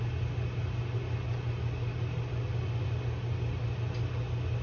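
A steady low background hum, like a motor or fan running, with a couple of faint light ticks as a screwdriver turns a screw out of the reel's side plate.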